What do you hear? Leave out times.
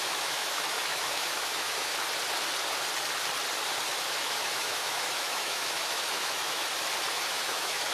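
Water from an artificial rock waterfall falling steadily down its tiers into the pool.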